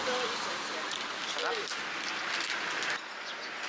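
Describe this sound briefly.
Steady rushing outdoor background noise with faint distant voices.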